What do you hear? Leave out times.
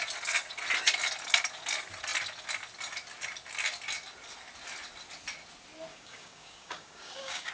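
Toddler's pull-along snail toy rolling over carpet, its wheels making a rapid ratcheting clatter.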